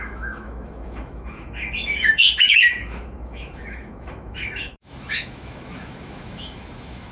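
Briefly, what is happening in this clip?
Red-whiskered bulbuls singing short, bright chirping phrases.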